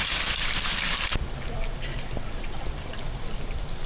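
Bacon sizzling and crackling in a hot pan, a dense hiss with many small pops, which cuts off abruptly about one and a half seconds in; what follows is quiet outdoor background with a few faint ticks.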